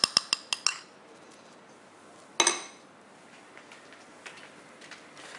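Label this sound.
spoon and bowl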